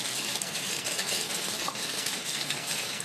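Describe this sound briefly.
Shopping cart being pushed across a hard store floor, its wire basket and wheels rattling in a steady stream of small clicks.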